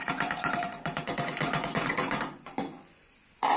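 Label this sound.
pouring water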